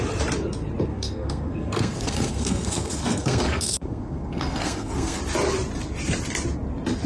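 Packing tape on a cardboard box being slit and scraped open, then the cardboard flaps being pulled back and handled, with rustling and a few sharp knocks; the loudest knock comes about three seconds in.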